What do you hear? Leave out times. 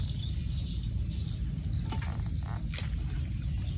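Scattered faint clicks and light knocks of a bamboo eel trap being handled and opened, over a steady low background noise.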